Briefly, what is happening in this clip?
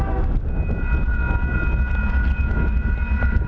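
Horn of an approaching Union Pacific train sounding two blasts.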